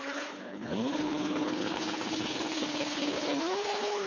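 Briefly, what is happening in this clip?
Porsche 911 racing cars' 4.0-litre flat-six engines (991 RSR GTE and GT3 Cup) running loud at full throttle, the pitch climbing and dropping again and again as they shift up through the gears.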